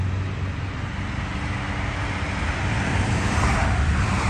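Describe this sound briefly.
Road traffic.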